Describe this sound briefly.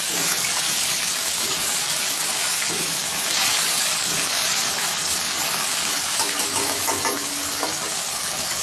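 Whole bata fish frying in hot oil in a kadai, a steady sizzle.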